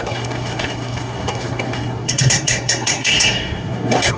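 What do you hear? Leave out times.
A wire whisk beating eggs in a stainless steel bowl.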